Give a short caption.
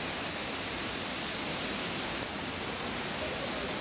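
Bussento river water rushing and cascading through a narrow rock gorge: a loud, steady hiss of falling water.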